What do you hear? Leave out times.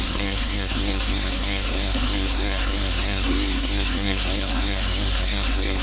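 Steady electrical mains hum with hiss from the recording, unchanging throughout, with no other sound standing out.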